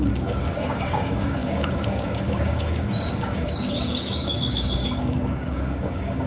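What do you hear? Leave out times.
Sugar glider chewing a small snack, with faint nibbling and crunching.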